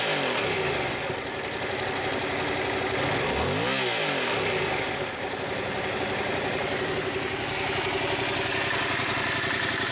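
2018 Yamaha MT-07's 689 cc parallel-twin engine, stationary in neutral, revved twice with quick throttle blips, once at the start and again about three and a half seconds in, each rising and falling back. It then settles into a steady idle.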